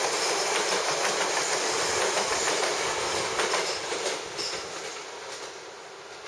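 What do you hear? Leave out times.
Hankyu electric commuter train running past the platform, its wheels clacking over rail joints and points.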